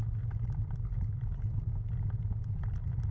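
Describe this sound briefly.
Bicycle-mounted camera rattling over granite cobblestones on a climb: a steady deep rumble laced with dense, fast clicks from the bumpy road surface.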